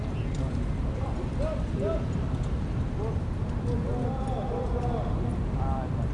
Pollock Theater, Isla Vista, CA, USA - Pollock Theater Lawn
This is a recording from the lawn outside of Pollock Theater while water polo practice and classes are going on.
California, USA, 16 October 2019, 11:20